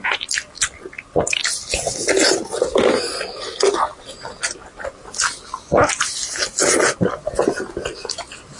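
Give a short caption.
Close-miked biting and chewing of braised sheep head meat: irregular bites, wet mouth smacks and sharp clicks.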